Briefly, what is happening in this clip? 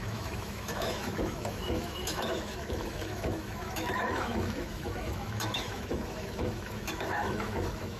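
Raw prawns tipped into a metal pot of tomato masala and stirred.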